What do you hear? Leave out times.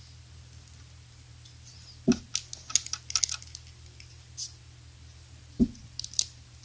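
LEGO plastic plates and tiles clicking and tapping as they are handled and pressed together: scattered sharp clicks.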